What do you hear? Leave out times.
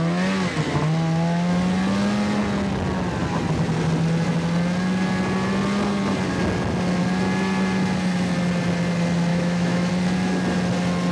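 Snowmobile engine running at trail speed.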